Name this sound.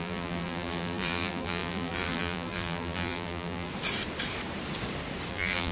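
spray can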